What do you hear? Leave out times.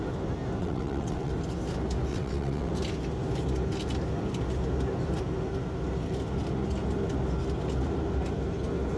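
Steady cabin noise of an airliner taxiing after landing: an even engine hum over a strong low drone, with a few faint clicks.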